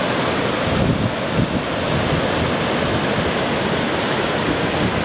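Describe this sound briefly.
Pacific Ocean surf breaking steadily in a continuous wash of white water, with wind buffeting the microphone in low gusts.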